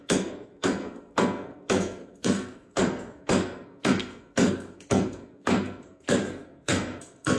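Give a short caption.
A hatchet blade striking old VCT floor tiles, knocking them loose from the tile floor underneath.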